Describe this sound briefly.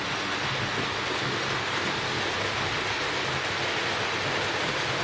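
HO-scale model trains running on the layout: a steady whir of small electric motors and metal wheels rolling on the track, with a faint high whine that comes and goes.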